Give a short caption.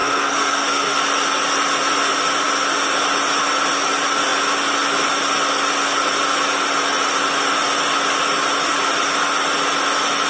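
Quick-Fill AC electric air pump running steadily, blowing air into an exercise ball through its valve: an even, unbroken whirring hum with a constant whine over it.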